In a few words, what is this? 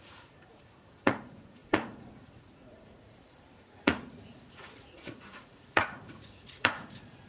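bamboo handle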